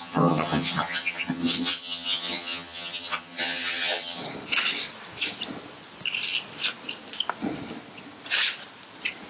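Small paring knife cutting and scraping the dry papery skins off small onions: a run of irregular short crackles and scrapes.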